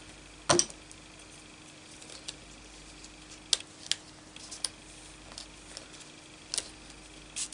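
Die-cut paper leaves being handled and pressed down onto a card on a craft mat: scattered light taps, clicks and paper rustles, with one sharper knock about half a second in.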